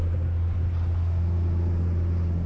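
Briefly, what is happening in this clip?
Steady low engine drone and road noise heard from inside a pickup truck's cab while it drives along a road.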